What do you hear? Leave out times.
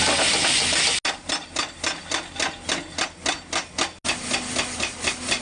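Excavator-mounted rock saw cutting bluestone with a steady grinding rush.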